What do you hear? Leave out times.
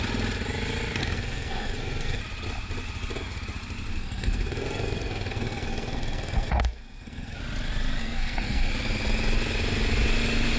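Triumph adventure motorcycle's engine running under way, rising in pitch as it revs up a couple of times and easing off.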